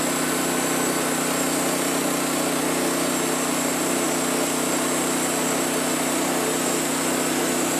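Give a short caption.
Portable band sawmill's small gasoline engine running steadily while the band blade cuts lengthwise through a log, an even drone with no change in pitch.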